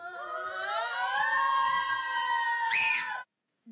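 A child's loud, long scream that rises in pitch at the start, holds steady with a brief sharper shriek near the end, and then cuts off abruptly.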